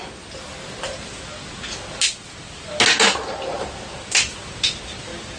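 A few light clicks and taps of plastic felt-tip pens being handled on a table, with the loudest pair of clicks about three seconds in.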